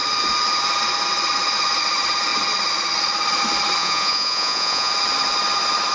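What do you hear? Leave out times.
An electric drill spinning a mixing rod in a bucket of thick clay-wax emulsion and a multichannel peristaltic flow-dividing pump running at 335 RPM, together making a steady high-pitched machine whine.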